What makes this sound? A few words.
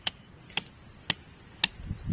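machete chopping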